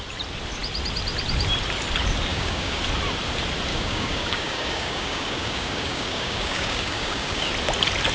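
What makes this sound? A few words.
nature ambience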